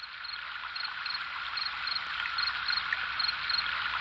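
Crickets chirping in short, evenly spaced trills over a steady high insect drone, fading in from silence and growing louder.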